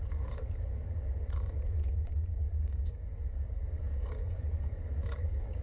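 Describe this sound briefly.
Steady, loud, deep rumble of wind and road noise on the microphone of a moving bicycle, with scattered short clicks and rattles from the bike.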